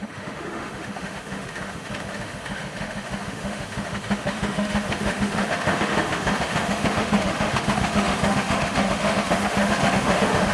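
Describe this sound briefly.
1909 Robert Bell steam traction engine under way, its exhaust chuffing rapidly from the stack with a steady steam hiss.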